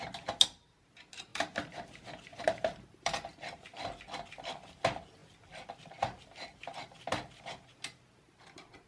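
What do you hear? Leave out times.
A Phillips screwdriver working loose the four retaining screws of a workstation's CPU heatsink: a steady run of small metallic clicks and scrapes as the bit turns in the screw heads, with a few short pauses between screws.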